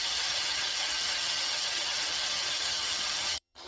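Krups Cook4Me electric pressure cooker hissing steadily as it vents steam at the end of its cooking cycle, letting the pressure down before the lid can be opened. The hiss cuts off suddenly near the end.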